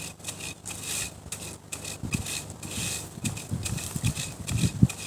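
Dry thatching grass rustling and scraping in repeated swells as a thatcher works it on the roof, with irregular low thumps throughout.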